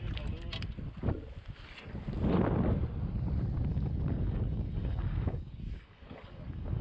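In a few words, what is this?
wind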